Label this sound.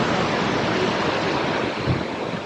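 river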